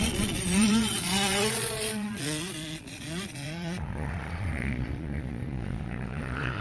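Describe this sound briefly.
Motocross dirt bike engines revving hard as the riders accelerate and shift, the pitch repeatedly climbing and dropping.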